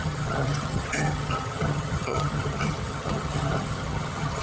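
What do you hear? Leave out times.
Mostly quiet.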